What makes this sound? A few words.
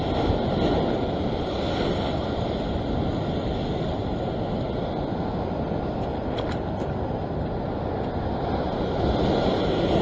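ocean surf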